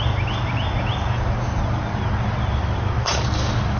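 A single sharp crack of a cricket bat striking the ball, a little over three seconds in. Before it, a bird repeats a short rising chirp about three times a second for the first second or so, over a steady low outdoor rumble.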